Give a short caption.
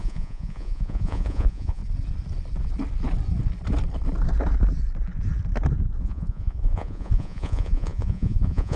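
Mountain bike descending a rocky trail: irregular knocks and rattles from the bike jolting over rocks, under a steady wind rumble on the camera's microphone.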